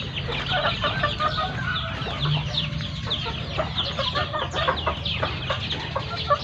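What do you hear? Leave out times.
Backyard chickens clucking over a dense, continuous chorus of high, quick chirps.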